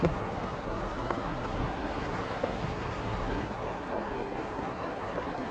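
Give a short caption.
Steady rush of flowing river water.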